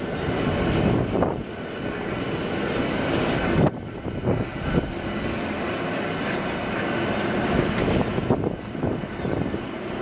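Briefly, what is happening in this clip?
Lifting machinery of a steel bascule railway bridge running as the leaf moves: a steady mechanical rumble and hum.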